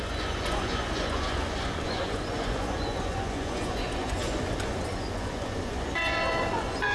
The chimes of a rather antiquated clock bell that overlooks the main precinct in the city centre. Recorded on a busy day and particularly I like the little girls comment at the end. MixPre 3 with 2 x Beyer lavaliers + a Rode NTG3 shotgun mic.